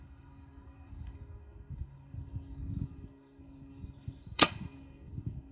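A PSE Evo NTN compound bow fired about four and a half seconds in: one sharp crack as the string is released, with a brief ring after it, following a quiet hold at full draw. The bow has just been paper tuned and is not yet sighted in.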